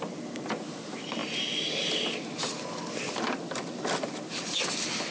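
A handful of faint small clicks and light rustles, spread irregularly, with a soft hiss about one and a half seconds in.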